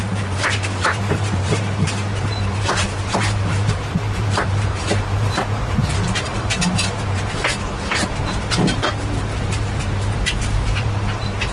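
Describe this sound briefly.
Knife cutting potatoes into wedges on a wooden cutting board.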